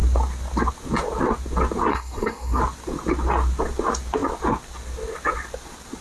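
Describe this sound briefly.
A person biting and chewing hard ice close to clip-on microphones: a dense, continuous run of sharp crunches and cracks.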